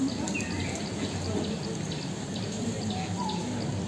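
Distant chatter of a crowd of people, with small birds chirping repeatedly over it.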